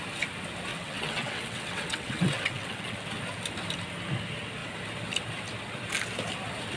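Crunching of crispy fried pork fat being chewed, with scattered short crackles over a steady hiss.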